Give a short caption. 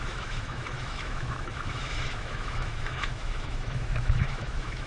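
Water sloshing and splashing unevenly as people wade through shallow sea water, over a low rumble of wind buffeting the microphone.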